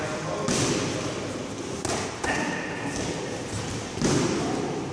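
Boxing gloves smacking into focus mitts: about six sharp hits at an uneven pace, some in quick pairs, each with a short echo.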